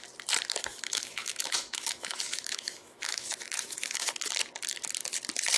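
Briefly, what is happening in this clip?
Mosaic basketball card pack wrappers being torn open and crinkled in the hands.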